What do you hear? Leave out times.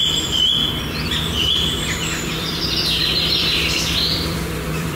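Birds chirping and singing, many short quick calls overlapping throughout, over a low steady hum.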